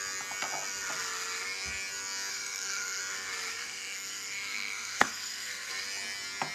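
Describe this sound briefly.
Electric hair clippers buzzing steadily as they cut short hair close to the scalp, the hum dipping slightly in pitch now and then as the blades bite. A few short sharp clicks are scattered through it.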